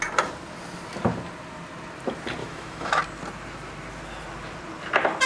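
A few light taps and clicks of hands and tools working on a stencil, then near the end a loud, steady buzzing tone sets in and holds.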